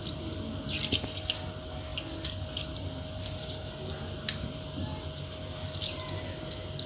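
Hands working steamed vermicelli strands in a terracotta dish of water, with irregular small splashes and drips as the strands are pushed under and pulled apart.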